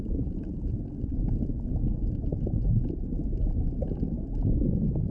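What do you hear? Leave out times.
Muffled underwater rumble of water moving around an action camera's waterproof housing as it is swept along on a selfie stick, with a few faint clicks.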